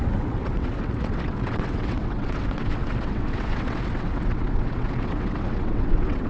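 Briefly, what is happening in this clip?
Rain falling in a city street mixed with traffic running on wet roads.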